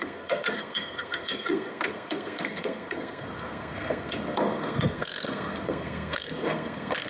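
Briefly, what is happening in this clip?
Spanners and a socket ratchet tightening large bolts and nuts on a steel tractor pump bracket.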